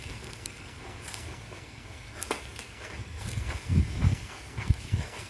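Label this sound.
microphone rumble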